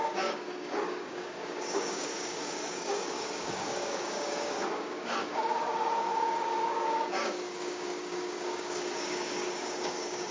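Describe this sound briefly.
A metal lathe machines a coarse worm thread on a steel shaft, with a steady mechanical whine from the spindle and cutting tool. The sound shifts abruptly a few times.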